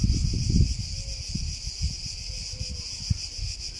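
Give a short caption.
A chorus of cicadas buzzing: a continuous, even, high-pitched shrill.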